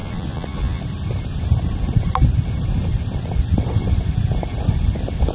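Low wind rumble on a handheld microphone outdoors, with faint irregular knocks and one sharp click about two and a half seconds in.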